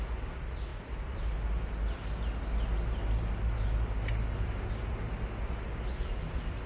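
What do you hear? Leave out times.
Outdoor ambience.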